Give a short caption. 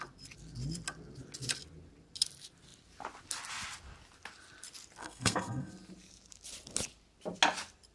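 Scattered clicks, clinks and short scrapes of small metal parts of a NuVinci CVT bicycle hub being handled and set down on a workbench.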